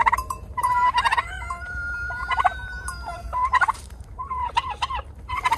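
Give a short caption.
Domestic turkeys gobbling.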